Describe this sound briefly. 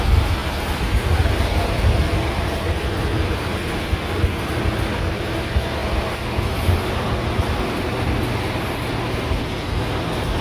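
Wind rumbling and buffeting on the microphone in irregular gusts over a steady background hiss.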